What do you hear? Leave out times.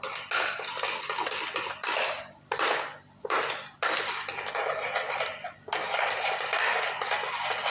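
A spoon stirring thick chili dipping sauce in a small bowl, scraping and clinking against the bowl in long runs of stirring.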